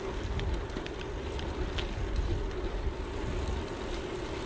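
Wind buffeting the microphone of a bike-mounted action camera while riding a gravel bike along a lane, over the steady hum of tyres rolling on the road and a few light ticks.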